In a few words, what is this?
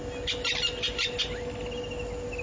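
bird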